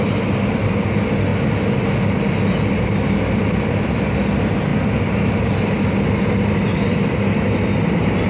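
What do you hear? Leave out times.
Battered banana slices frying in hot oil in a wok: a steady sizzle, with a faint low hum underneath.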